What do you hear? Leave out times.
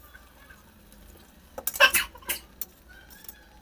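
Metal spatula knocking and scraping on a stainless steel kadai and its steel plate lid.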